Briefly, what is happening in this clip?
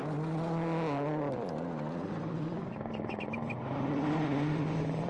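Rally car's turbocharged four-cylinder engine at high revs, its pitch climbing and dropping again and again as it runs through the gears.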